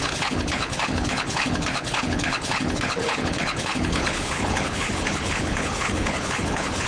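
Multi-station cold-forging press running at speed: a loud, continuous, rapid clatter of punches striking the dies, with a regular heavier beat underneath.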